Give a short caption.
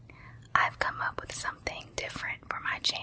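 Soft whispered speech with small clicks between words, over a faint steady low hum.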